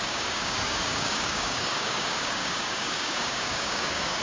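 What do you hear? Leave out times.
Low surf on a sandy beach: small waves breaking and washing up the shore in a steady hiss that swells and eases a little.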